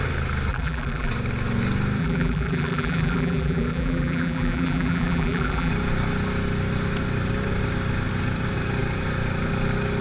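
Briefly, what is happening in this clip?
ATV engine running under way on a dirt trail, its pitch rising and falling several times as the throttle is worked.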